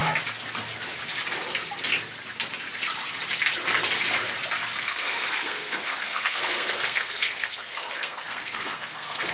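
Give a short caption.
Water poured from a plastic tub over a person's head and body, splashing onto a tiled shower floor.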